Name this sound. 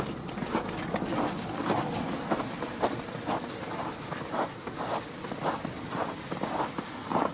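footsteps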